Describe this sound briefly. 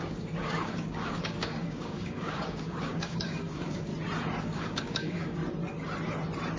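Desktop SMT pick-and-place machine running.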